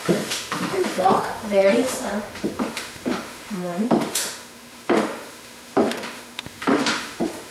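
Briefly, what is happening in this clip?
Talk between a girl and an older girl, a child's voice among them, with a few sharp taps of shoes on a hardwood floor between the phrases.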